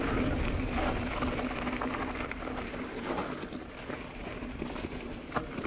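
Pivot Trail 429 mountain bike riding fast down a rough trail: tyres rolling over dirt and rock, with many rattles and knocks from the bike, over a low rumble of wind on the mic. The ride noise eases off a little after the halfway point.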